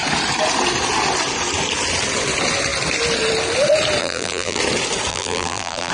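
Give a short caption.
Water from a statue fountain's jet pouring steadily into a swimming pool.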